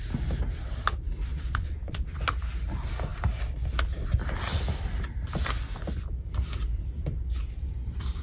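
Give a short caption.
Hands rubbing and smoothing a paper journal page flat, soft brushing strokes with scattered small taps and clicks of paper being handled.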